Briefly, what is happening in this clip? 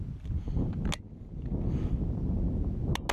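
Martini-Henry carbine firing .577/450 rounds.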